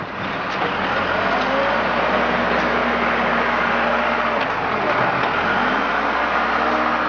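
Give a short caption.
Engine of heavy paving equipment running steadily.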